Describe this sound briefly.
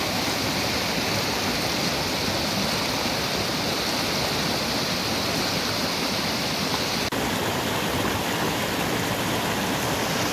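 Rushing creek water.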